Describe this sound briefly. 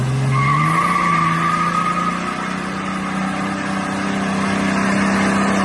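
Diesel pickup doing a burnout.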